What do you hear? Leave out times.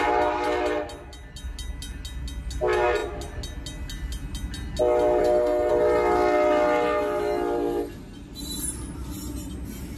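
Union Pacific freight locomotive's horn sounding the grade-crossing signal, long, long, short, long, over the ringing of a RACO mechanical crossing bell.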